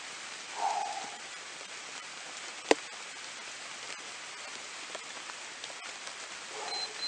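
Steady hiss of light rain, with a few scattered clicks and a sharp tap about two and a half seconds in.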